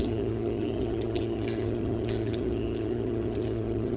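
Steady low hum of room background noise, with a few faint clicks.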